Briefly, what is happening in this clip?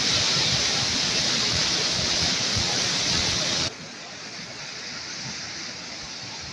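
Swat River in flood, a muddy torrent rushing through a town.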